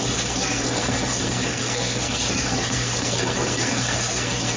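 Aquarium water running and splashing steadily over a low steady hum.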